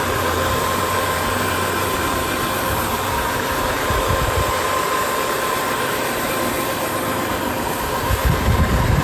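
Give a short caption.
Electric rug scrubbing machine running steadily with a constant hum as it is worked through shampoo foam on a wet rug.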